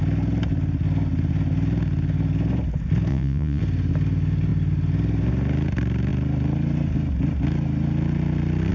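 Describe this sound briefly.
Honda Transalp XL750's parallel-twin engine running under load, its revs rising and falling again and again through the throttle and gear changes, with scattered knocks and clatter from the bike over rough ground.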